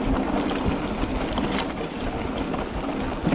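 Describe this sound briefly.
A mountain bike's brakes squealing in long high-pitched tones while braking on a fast downhill.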